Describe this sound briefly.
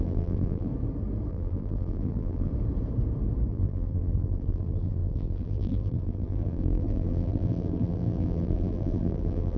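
Mitsubishi Pajero SUV driving, a steady rumble of engine and tyres on the road.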